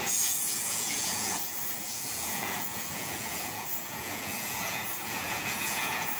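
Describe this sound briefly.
Container freight train's flat wagons rolling past on the rails with a steady rumble of wheels.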